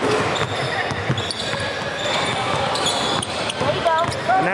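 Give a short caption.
Indoor basketball game sounds: a basketball bouncing on a hardwood court, with players and coaches calling out on and around the court.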